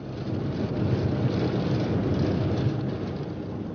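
Longwall coal shearer running and cutting at the coal face: a steady mechanical noise that swells in the middle and eases off toward the end.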